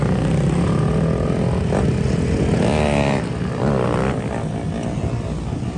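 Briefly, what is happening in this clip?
Dirt bike and quad (ATV) engines running together as a group rides.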